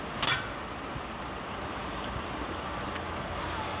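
Steady outdoor background of traffic rumble and wind noise on the microphone, with one short, sharp sound about half a second in.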